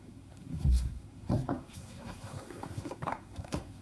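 Handling noise of a hardcover notebook and pen: a soft low thump about a second in, then a few light clicks and taps as the book is turned and its cover handled.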